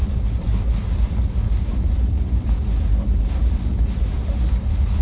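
Ford F-150 pickup driving slowly on a wet road, heard from inside the cab as a steady low rumble of engine and tyres.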